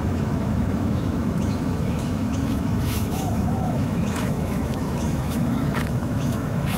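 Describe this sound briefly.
Birds calling over a steady low background hiss.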